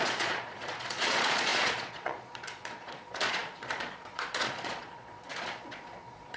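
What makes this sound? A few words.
plastic film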